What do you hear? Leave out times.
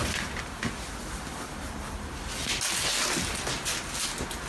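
Ferrets moving about among fleece blankets and on cage shelves.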